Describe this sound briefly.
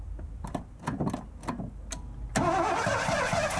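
The 5.0 L central-fuel-injected V8 of a 1984 Ford LTD Crown Victoria being cranked over by its starter after a few light clicks.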